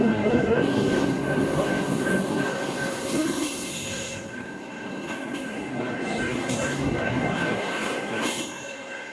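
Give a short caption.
Loaded autorack freight cars rolling past close by: wheels rumbling on the rails with frequent clanks and rattles, over a steady high-pitched wheel squeal.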